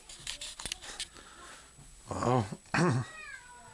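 A few faint clicks, then two loud drawn-out vocal sounds a little over two seconds in, each rising and falling in pitch, the second trailing off in a falling glide.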